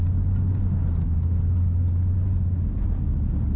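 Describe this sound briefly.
Subaru Forester SJG's turbocharged flat-four engine running under load.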